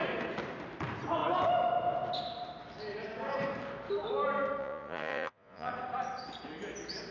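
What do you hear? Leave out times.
A basketball bouncing on a gym floor during play, with players' voices throughout, in a large gym.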